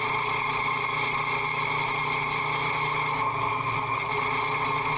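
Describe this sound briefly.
Motorcycle engine running at steady revs, with wind and road noise rushing past.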